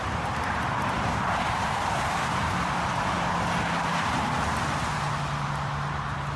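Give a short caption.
Road traffic on wet tarmac.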